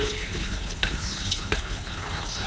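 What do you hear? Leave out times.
Chopsticks clicking against ceramic bowls while noodles are stirred and lifted.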